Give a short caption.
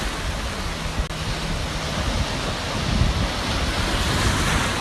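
Sea waves breaking and washing onto the shore, swelling louder now and then, with wind buffeting the microphone.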